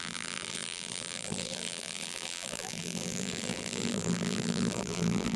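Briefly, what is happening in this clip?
Nissan Patrol and Toyota Land Cruiser 4x4 engines driven hard on sand, revving up and down, with a high turbo whistle gliding up and down over a heavy hiss of spraying sand.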